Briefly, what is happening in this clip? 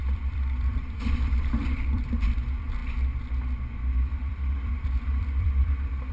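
Suzuki four-wheel drive running slowly along a rough sand and rock beach track: a steady low rumble of engine and wind on the microphone, with occasional knocks as it bumps over the uneven ground.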